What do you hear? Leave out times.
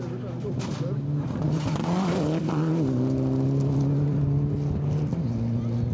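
Several rally cars in turn, driven hard on a gravel stage: engines rev up and drop back through the gears as each car approaches and passes.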